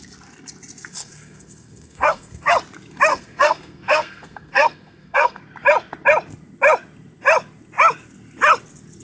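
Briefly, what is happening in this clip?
Border collie barking in excitement.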